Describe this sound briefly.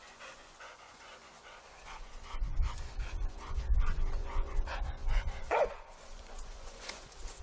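A dog panting quickly and hard after running to fetch.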